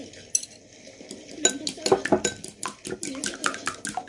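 Chopsticks beating a raw egg in a ceramic bowl: a single click early on, then from about a second and a half in a rapid run of clicks of the chopstick tips against the bowl, about five a second.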